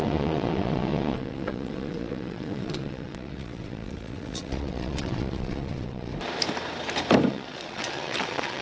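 Steady low road and engine noise heard from inside a moving vehicle's cabin; about six seconds in it drops away abruptly, and a sharp knock follows a second later.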